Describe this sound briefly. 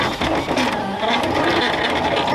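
Silhouette Cameo 3 vinyl cutter running a cut job on adhesive vinyl: its motors whir in short runs that keep changing pitch as the blade carriage moves across and the cutting mat is fed back and forth.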